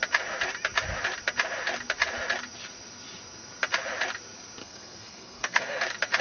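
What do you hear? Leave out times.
Still camera's shutter firing in quick runs of sharp clicks, three bursts of several shots each, as the model changes pose.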